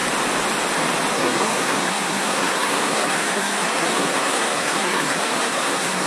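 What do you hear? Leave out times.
Steady rush of river water pouring over rocks in a shallow rapid, close to the microphone.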